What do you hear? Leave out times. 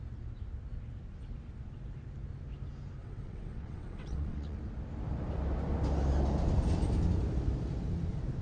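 Passing road traffic.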